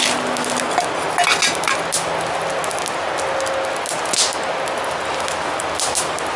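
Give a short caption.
Wood campfire crackling, with sharp pops scattered irregularly over a steady hiss.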